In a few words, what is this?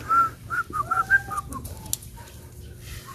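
puppy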